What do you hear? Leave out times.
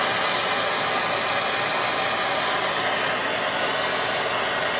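Handheld gas torch burning with a steady hiss, heating a heat-shrink boot down onto a coax cable splice.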